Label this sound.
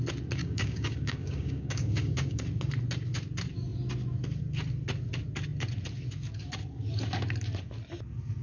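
scoop in soil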